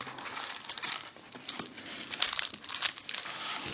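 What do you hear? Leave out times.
Plastic packaging crinkling in the hands: a pen in a thin clear plastic sleeve and its cardboard box and foam packing being handled and unpacked.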